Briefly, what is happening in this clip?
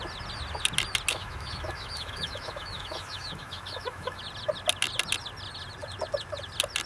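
A brood of young chicks peeping constantly with high, falling cheeps.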